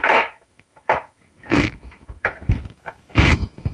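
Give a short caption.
Plastic CPU fan shroud being lowered and fitted back into a desktop PC's case.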